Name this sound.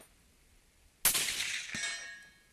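rifle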